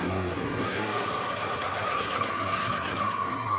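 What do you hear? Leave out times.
A Holden Commodore's LS2 V8 held at high revs during a burnout, the revs rising and falling, with the rear tyres squealing steadily as they spin.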